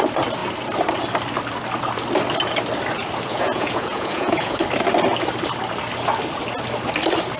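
Battery Shackle lock's metal bars and hardware clicking and clinking, about half a dozen sharp clicks spread a second or two apart, as the lock is fitted and secured over an RV battery box. A steady low hiss runs underneath.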